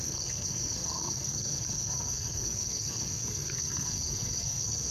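Steady, high-pitched chorus of insects trilling, with a fine pulsing texture, over a low rumble of outdoor background noise and a few faint chirps. It fades in right at the start.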